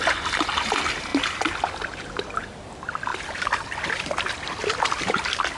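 Lake water splashing and trickling in the shallows at the shore, in short irregular splashes with a brief lull about halfway through.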